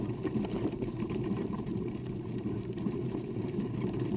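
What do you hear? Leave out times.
Vehicle moving along a dusty dirt road: a steady engine drone mixed with the rumble of wheels on gravel and dirt.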